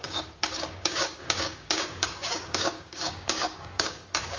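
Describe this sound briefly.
Metal spatula scraping and stirring semolina halwa in a metal kadai.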